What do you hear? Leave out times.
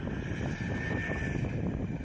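Wren 80i gas turbine on a radio-controlled jet boat running at limited throttle: a steady rushing jet noise with a thin whine whose pitch falls slowly as the boat passes.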